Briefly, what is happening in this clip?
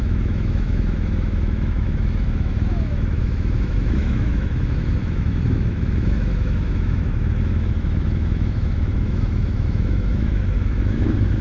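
BMW R1200 GS Adventure boxer-twin motorcycle running under way at low road speed, with steady low wind and road rumble.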